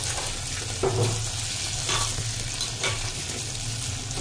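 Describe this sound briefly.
Chopped vegetables sizzling in hot oil in an aluminium pressure cooker, stirred with a metal spatula that scrapes against the pot a few times.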